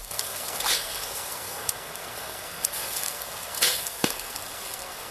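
Beef slices and scallops sizzling on a wire grate over hot charcoal: a steady hiss, with a few sharp clicks and pops about a second apart.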